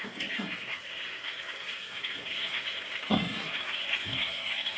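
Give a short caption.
Chicken frying in hot oil, a steady sizzle with many small crackles and pops.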